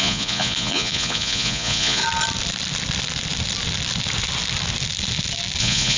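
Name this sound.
campfire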